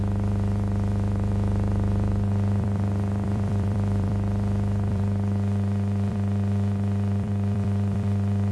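Steady low electrical hum with a stack of even overtones, shifting slightly about two and a half seconds in and again near the end. It is transfer noise on a silent film, not the sound of the aeroplane in the picture.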